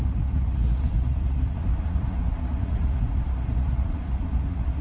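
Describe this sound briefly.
Wind buffeting the microphone of a camera mounted on a moving road bike, mixed with tyre noise on tarmac: a steady low rumble.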